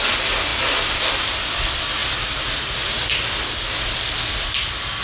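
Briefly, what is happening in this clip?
Garden hose spray nozzle jetting water against a fibreglass boat hull as it is rinsed down.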